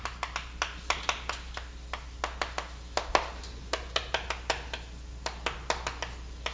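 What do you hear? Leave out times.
Chalk writing on a chalkboard.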